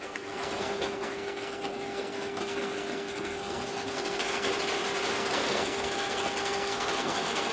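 WAP-4 electric locomotive hauling a passenger train on the approach, its wheel and rail noise growing slowly louder, with a steady tone running underneath.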